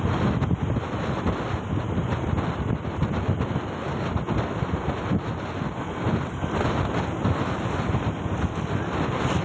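Wind buffeting the microphone on a moving motorcycle: a loud, steady rumbling rush, with the bike's running noise under it.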